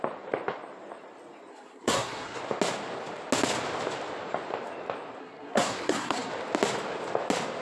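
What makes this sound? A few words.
fireworks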